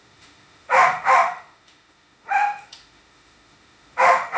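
Dog barking: two quick barks about a second in, a single bark a moment later, and two more quick barks near the end.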